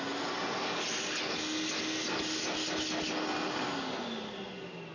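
Airway 88 MKII canister vacuum's motor starting up: it spins up to a steady whine within about a second, runs with irregular sharp hissy crackles for a couple of seconds, then is switched off about four seconds in and winds down, falling in pitch. The motor sounds in good order.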